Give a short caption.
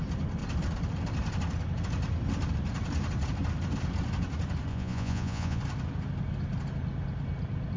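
Inside a moving Mercedes-Benz Citaro O530 single-deck bus: the engine's steady low drone under tyre and road hiss and small interior rattles.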